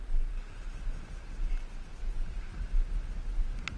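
Wind rumbling on the microphone, rising and falling in gusts, with one sharp click near the end.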